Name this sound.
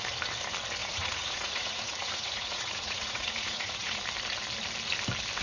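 frying food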